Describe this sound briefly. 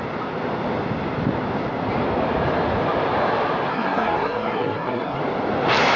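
A train running past on the station track.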